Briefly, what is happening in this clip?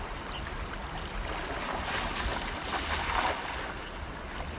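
River ambience: a steady, even rush of flowing water, with a thin high tone held throughout.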